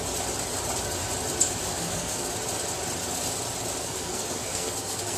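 Steady low hum and hiss of background noise, with one faint click a little under one and a half seconds in.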